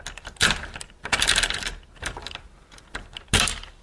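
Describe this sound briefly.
Metal key worked in a lock over and over: sharp irregular clicks and rattles, with short scraping stretches as it slides in and turns.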